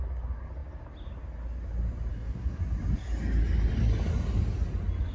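Helicopter flying overhead: a steady low rotor and engine drone that swells louder from about halfway through.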